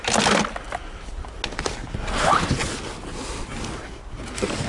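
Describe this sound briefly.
Irregular knocks and clatter of junk being handled and shifted while rummaging through a pile of hard rubbish.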